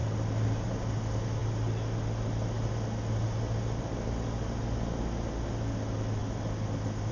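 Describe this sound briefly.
Cessna 150's four-cylinder Continental O-200 engine and propeller, heard from inside the cabin, running steadily at reduced power on final approach.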